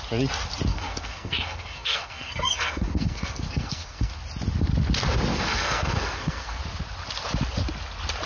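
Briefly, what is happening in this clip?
A springer spaniel splashing into a stream and swimming after a thrown ball.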